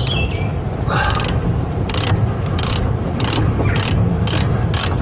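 Hand ratchet and socket winding in a front brake caliper carrier bolt, its pawl clicking in short bursts on each back-swing, about two bursts a second, with one sharper metallic click near the end.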